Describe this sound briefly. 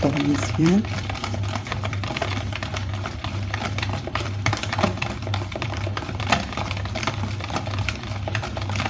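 A balloon whisk beating a thin, runny egg-and-oil batter in a bowl.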